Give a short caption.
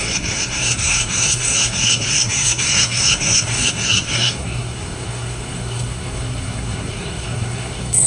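Tufted titmouse calling in repeated bouts.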